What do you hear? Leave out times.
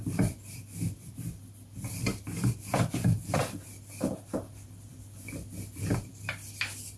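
Wooden rolling pin rolled back and forth over thin dough on a stone countertop: irregular rubbing strokes with knocks of the wood on the stone.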